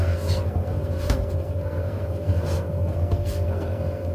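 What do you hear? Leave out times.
A cloth wiping the insulated cores of a three-core flex cable: faint rustling and a few light clicks, spread irregularly. A steady low hum runs underneath.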